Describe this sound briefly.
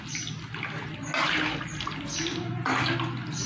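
Raw chicken pieces being mixed with oil and spice paste in a steel bowl.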